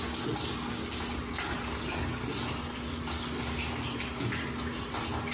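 Water pouring into the drum of a Queen HQTW110 top-loading washing machine as it fills through its inlet, flowing well now that its clogged inlet filters have been cleaned. A steady low hum runs under the rush of water, and the sound cuts off suddenly just before the end.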